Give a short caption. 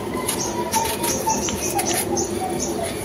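A small knife paring the skin off pumpkin slices, heard as faint scraping clicks, while small birds chirp in the background.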